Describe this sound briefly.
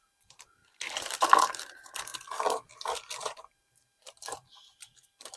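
Plastic hardware pack crinkling and crackling as it is opened and screws are taken out. It comes in three bursts.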